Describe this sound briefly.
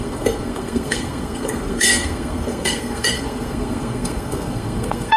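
Scattered light clinks and knocks of glasses and dishes on a dining table during a meal.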